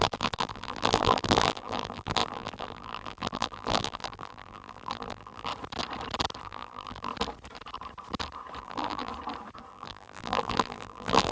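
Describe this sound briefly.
Bicycle rolling fast downhill over a rough, stony dirt trail: tyres crunching and scraping on gravel, with irregular knocks and rattles as the bike is jolted over rocks.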